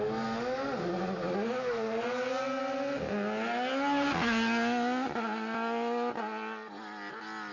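Open-cockpit sports-prototype race car engine revving hard through the gears, its pitch climbing and then dropping sharply at each upshift. It is loudest about halfway through, then fades with distance near the end.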